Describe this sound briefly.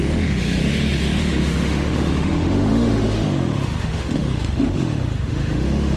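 Enduro motorcycle engine running hard, its revs rising and falling again and again as the throttle is opened and closed.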